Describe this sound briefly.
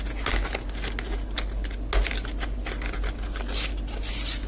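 Thin cardboard crochet-hook box being handled and slid open, and a wooden crochet hook drawn out of it: light rustling and scraping with a few sharp clicks, two of them louder.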